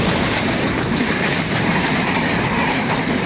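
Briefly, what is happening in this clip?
Passenger train running at speed across a railway bridge, passing close by: a steady rumble of wheels on rails with a quick clickety-clack, kept up as coach after coach goes past.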